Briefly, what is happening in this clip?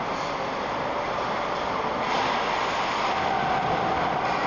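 Ice hockey rink ambience.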